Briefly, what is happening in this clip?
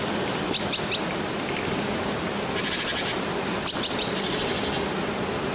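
Small forest songbirds calling.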